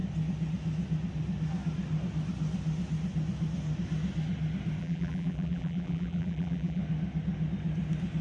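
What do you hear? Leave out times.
Steady low engine hum of the train, heard from inside the carriage, even in pitch and level throughout with no rise or fall of revs.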